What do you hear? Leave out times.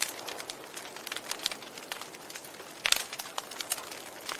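Wood fire in a fireplace crackling.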